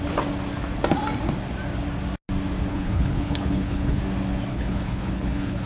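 Steady low outdoor hum with a few sharp, single knocks of a tennis ball: two in the first second or so, one past the middle, and one as the serve is struck at the very end. The sound cuts out for an instant just before the middle.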